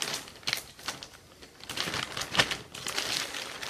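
Clear plastic garment bag crinkling and crackling in irregular bursts as a folded polo shirt is pulled out of it and handled.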